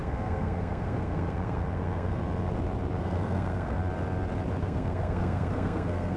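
KTM motorcycle engine running at steady revs while riding, with wind rush on the microphone. The engine note becomes less even about three seconds in and settles again near the end.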